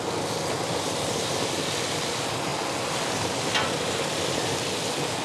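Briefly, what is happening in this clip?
Steady sizzling hiss of sauce-basted pork spare ribs and rib tips cooking on a hot smoker grill grate, with a few light taps as the ribs are brushed.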